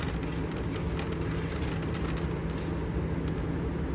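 Stone bead milling machine running with a steady motor hum while hundreds of freshly milled stone beads clatter and rattle as they are raked out by hand. The clicking is thickest in the first couple of seconds and again near the end.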